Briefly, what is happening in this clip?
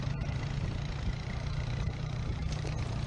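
ATV engine running at a steady drone under load while it tows a broken-down dirt bike on a strap along a dirt trail.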